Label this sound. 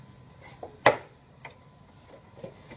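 printer parts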